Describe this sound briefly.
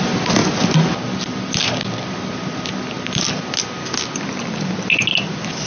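Scissors and tweezers working thin sheet metal peeled from a battery.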